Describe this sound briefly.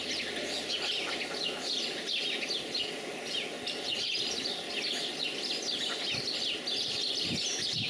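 Ducklings peeping constantly, many short high chirps overlapping without a break.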